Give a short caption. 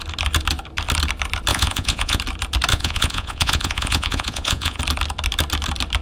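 i-Rocks K65M mechanical keyboard with tactile Cherry MX Brown switches and doubleshot PBT keycaps being typed on.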